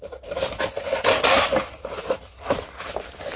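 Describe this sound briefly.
Glue-covered paper being handled and pressed into place, rustling and crinkling.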